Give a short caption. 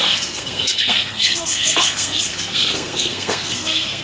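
A flock of budgerigars chattering.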